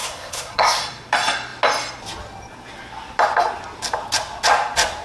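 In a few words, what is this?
knife chopping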